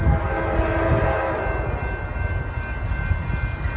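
Approaching diesel freight locomotive sounding its horn, one chord lasting about a second and a half near the start, over the steady low rumble of the train.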